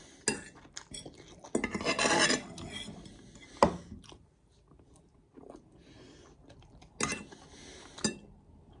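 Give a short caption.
Metal fork clinking and scraping against a bowl in irregular strikes, with chewing in between.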